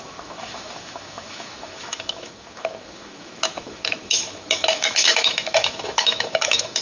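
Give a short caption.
Metal spoon clinking against a glass mason jar as instant coffee is stirred, with ice cubes knocking against the glass.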